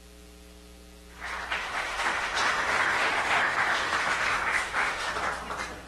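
Small audience applauding after a solo acoustic guitar piece. The clapping starts suddenly about a second in, holds steady, and then thins to a few scattered claps near the end.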